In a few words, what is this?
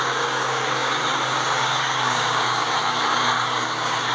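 diesel truck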